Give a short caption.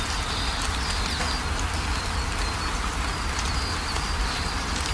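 Steady hiss like rain, with faint high chirping coming and going.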